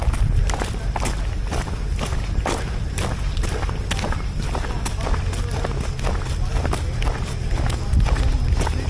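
Footsteps of people walking on a dirt path, about two steps a second, over a steady low rumble of wind on the microphone.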